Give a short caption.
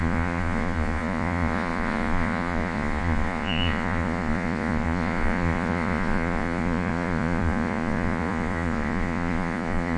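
Diesel engine of a truck-mounted mobile crane running steadily, a constant hum with a steady low tone.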